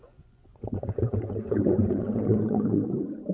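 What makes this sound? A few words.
scuba bubbles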